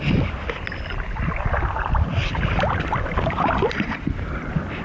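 Choppy shallow bay water lapping and sloshing around waders' legs, with small scattered splashes and a low rumble of wind on the microphone.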